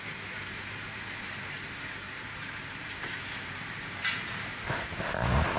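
Steady low background hiss, a single sharp click about four seconds in, then irregular rustling and knocking as the camera is moved near the end.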